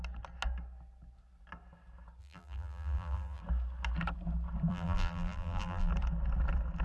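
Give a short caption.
Mountain bike riding down a gravel dirt singletrack, heard through a bike- or body-mounted action camera: wind buffets the microphone while the bike and camera rattle and knock over bumps and loose stones.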